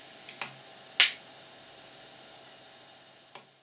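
A few small clicks of buttons being pressed on the GigaPan EPIC 100's front panel: a pair just after half a second, a sharper one about a second in, and a faint one near the end.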